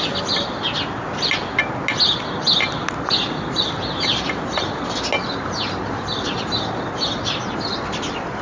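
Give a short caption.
Hens clucking while they peck at food in a metal bowl. Short high chirps run throughout.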